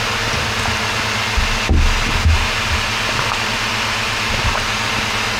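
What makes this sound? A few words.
thump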